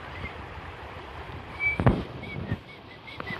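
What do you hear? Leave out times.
Rushing stream water over rocks.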